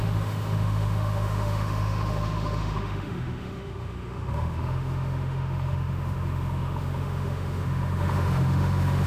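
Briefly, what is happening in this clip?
Engine running steadily with a deep, even hum.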